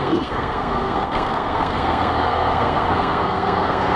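Motorcycle being ridden on the road at a steady pace, its engine running with a steady note over road noise.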